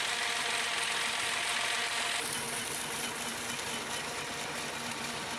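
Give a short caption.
Massey Ferguson 240 tractor's diesel engine running steadily while driving a water pump, with water gushing out of the discharge pipe and splashing into the flooded field.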